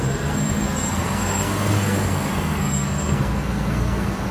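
Steady low hum of an idling engine, over the noise of street traffic.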